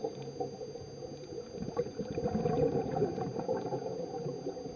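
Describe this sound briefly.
Scuba diver's regulator underwater.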